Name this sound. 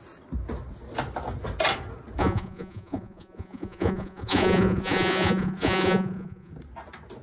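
cordless driver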